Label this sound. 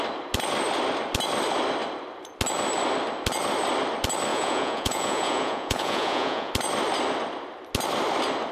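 pistol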